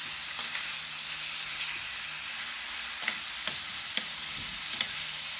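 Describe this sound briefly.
Chicken pieces sizzling in hot oil in a pan, with a steady hiss, while a spatula stirs and turns them, knocking and scraping against the pan in short, irregular clicks.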